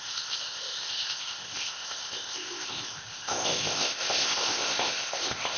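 Shallots and whole spices sizzling in hot oil in an aluminium pan. About three and a half seconds in, a spatula starts stirring them, scraping against the pan with quick clicks over the sizzle.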